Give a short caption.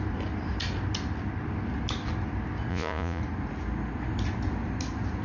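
Close-miked mouth eating sounds: chewing and small wet clicks while eating fish and a green chili by hand.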